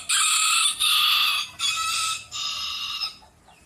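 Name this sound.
rooster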